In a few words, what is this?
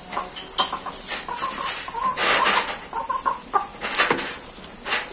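chicken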